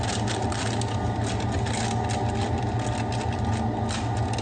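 A dishwasher running with a steady hum, under frequent crackles and rustles of the plastic bag of brownie mix being cut open and handled.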